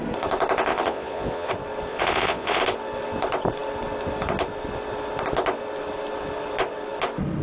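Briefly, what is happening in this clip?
Metal-on-metal clicking as a steel rod is worked against a thin metal plate.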